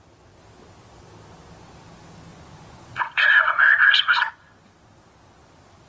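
A man's voice blares briefly through a PA horn speaker driven by a CB radio, sounding tinny and narrow like a telephone, about two and a half seconds in. Before it there is a low steady hum.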